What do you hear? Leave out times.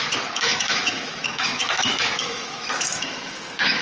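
Chalk on a chalkboard as words are written: quick runs of tapping clicks and scratches.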